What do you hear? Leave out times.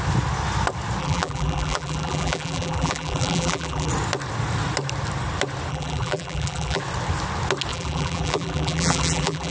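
A wooden wedge being driven into a split in a red oak log by steady, repeated blows.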